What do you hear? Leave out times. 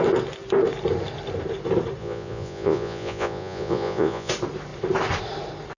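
A glass wine bottle handled on a table and its metal screw cap twisted.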